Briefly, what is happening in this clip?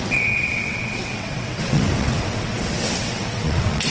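Inline hockey play: repeated sharp clacks and knocks of sticks and puck against the plastic floor and the boards, with players calling out in a large echoing rink.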